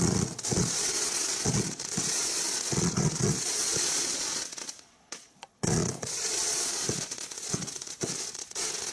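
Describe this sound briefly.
Cyber Force firework barrage cake firing in rapid succession: a dense run of launch thumps over a steady high hiss.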